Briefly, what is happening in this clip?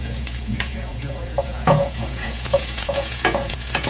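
Chopped onion frying in oil in a nonstick pan.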